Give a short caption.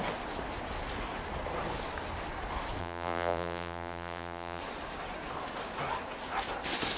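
A dog bounding and playing in deep snow.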